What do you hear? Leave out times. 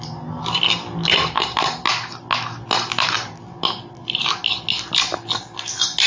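Beaten eggs sizzling and crackling in hot butter and oil in a frying pan.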